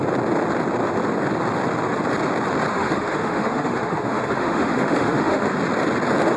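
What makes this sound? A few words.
road noise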